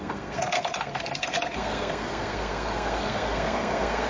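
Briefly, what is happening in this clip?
Handling noises at a wooden workbench: a rag rubbing over an oiled wooden slingshot fork, scattered sharp knocks and clicks, and a cardboard box being handled and opened.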